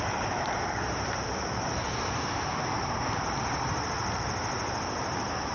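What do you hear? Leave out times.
Night insects chirring in a steady, high, even drone.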